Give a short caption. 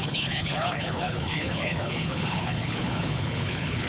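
Busy street-market ambience.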